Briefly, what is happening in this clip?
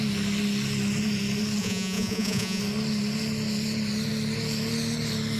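Turbocharged diesel pickup engine held at high, steady revs under full load while pulling a weight-transfer sled, with a steady high turbo whine over it. The engine note dips briefly a few times.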